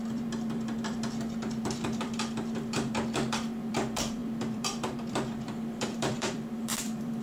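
Aluminium stick-welding electrode being scratched and tapped on the aluminium plate to strike an arc, giving only scattered short crackles and snaps as the arc refuses to catch: this electrode strikes very badly. A steady hum runs underneath.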